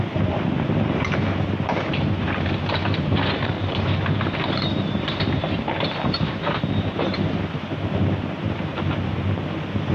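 Steady hiss of an old optical film soundtrack, with scattered light clicks and knocks between about one and seven seconds in.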